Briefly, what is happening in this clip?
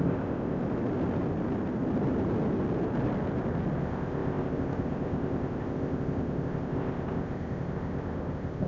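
Loud, steady rushing noise of a moving vehicle: wind and road noise at the microphone, with no distinct engine note or impacts.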